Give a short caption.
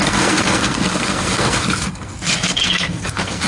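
Pieces of charcoal clinking and clattering as they are dropped by hand into a metal charcoal dome on a kettle grill's grate, in irregular bursts with a few louder knocks.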